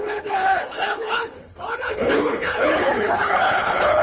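Several people talking at once in a room: overlapping chatter from a small group of adults and children, with a brief lull about halfway through.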